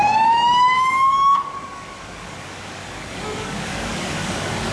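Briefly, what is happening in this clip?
Emergency vehicle sirens in city traffic: a slow wail rising and falling, a break.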